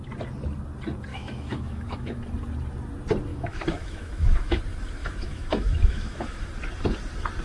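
Wind buffeting the microphone on a fishing boat, with low thumps and scattered light clicks and taps. A low steady hum stops about two and a half seconds in.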